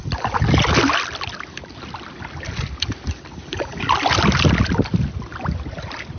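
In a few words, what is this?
kayak paddle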